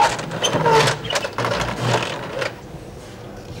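Roller shutter being handled, its slats rattling and knocking in a quick mechanical clatter with a few squeaks, dying down to a quieter background about two-thirds of the way in.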